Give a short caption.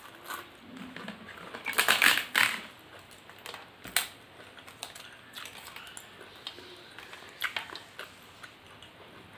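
A person eating by hand, with close-up chewing and mouth sounds and sharp crisp crunches.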